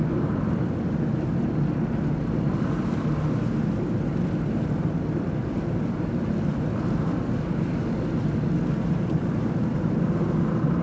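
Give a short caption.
A boat's engine droning steadily at constant speed, a low hum with no change in pitch.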